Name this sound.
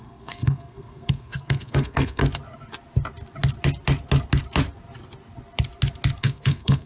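modelling dough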